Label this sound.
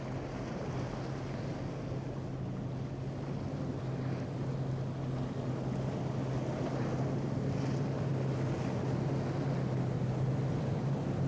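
boat engine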